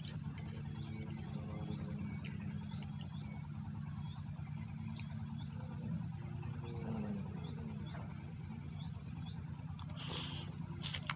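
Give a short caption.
Steady high-pitched insect chorus, one continuous shrill drone that does not change, with a few faint clicks of a spoon against a camping cooking pot.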